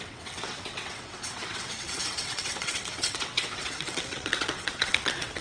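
Footsteps clicking on a cobblestone street, irregular and growing louder and denser in the second half, over a low steady background of the street.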